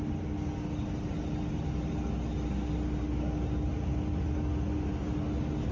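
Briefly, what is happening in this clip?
Cable car gondola running along its cable.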